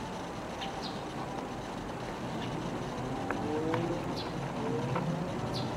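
Outdoor ambience with small birds chirping now and then, and a distant motor vehicle whose engine note rises slowly from about halfway through.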